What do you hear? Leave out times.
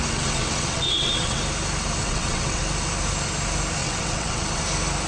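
Steady low mechanical hum.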